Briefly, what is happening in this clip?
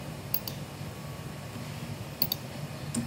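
A few faint, scattered clicks of a computer mouse and keyboard over near silence, as an equation is entered on a computer.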